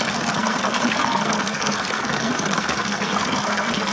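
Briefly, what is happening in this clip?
A small stream of water trickling and splashing over rocks.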